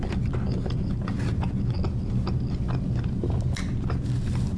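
Close-miked chewing of a mouthful of breaded chicken burger: soft, moist mouth clicks over a faint low hum, with one sharper click a little before the end.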